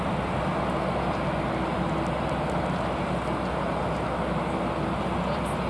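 Airbus A380-800 with four Rolls-Royce Trent 900 turbofans climbing out after takeoff: a steady, low jet rumble.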